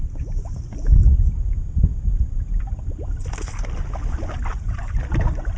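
Wind rumbling on the microphone and small waves lapping against a fishing boat's hull, with scattered small splashes and ticks. A short hiss comes about three seconds in.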